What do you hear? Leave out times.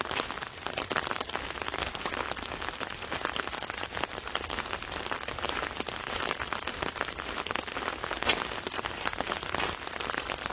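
Rain drumming on an open umbrella overhead: a steady, dense patter of drops with no pause.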